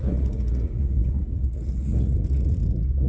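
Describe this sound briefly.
Steady low rumble of the fishing boat's engine and wind on the microphone, with the mechanical clicking of a big-game fishing reel being wound in on a hooked marlin.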